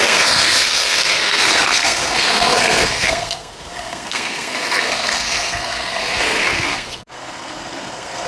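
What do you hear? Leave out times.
Longboard wheels rolling and sliding on asphalt during pendulum slides: a rough hiss that swells and fades with each slide, now and then with a thin squeal.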